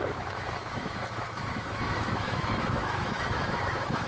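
Motorcycle engine running steadily at low speed, heard from on the bike, with wind rushing over the microphone.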